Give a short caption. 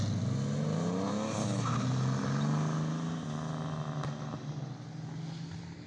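Drift cars sliding through a corner: long tyre screeches over engines revving up and falling back again and again.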